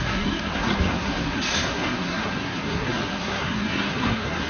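Freight train of covered hopper wagons rolling past: a steady rumble of wheels on the rails with a few sharp knocks as wheels cross rail joints, and a brief high squeal about one and a half seconds in.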